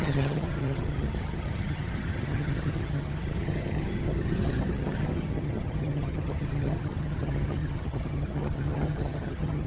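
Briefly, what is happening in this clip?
Kawasaki Ninja 650's parallel-twin engine running under way, mixed with loud wind rush and road noise on the microphone.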